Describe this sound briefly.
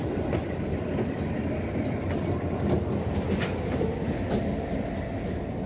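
Diesel locomotive air horn sounding a long blast, a short blast and a long blast.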